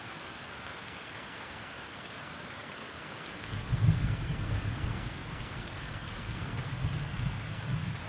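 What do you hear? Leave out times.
Steady rain falling, with scattered drops ticking.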